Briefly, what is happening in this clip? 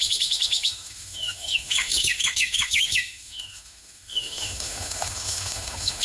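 Male black-winged myna (white starling) singing in about eight loud bursts of fast, repeated chattering notes and trills, with short pauses between them, over a faint steady sound of running water.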